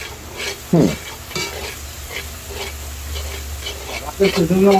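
A spoon stirring and scraping in a pot of curry frying in hot oil, with a steady sizzle under uneven scrapes.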